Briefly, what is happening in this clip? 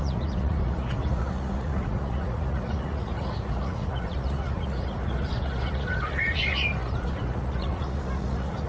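Outdoor ambience: a steady low rumble with a few short bird calls over it.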